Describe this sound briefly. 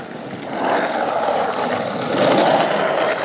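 Cruiser skateboard wheels rolling over an asphalt pump track.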